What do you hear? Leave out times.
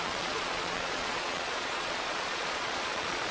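Proton-M rocket's first-stage engines at liftoff.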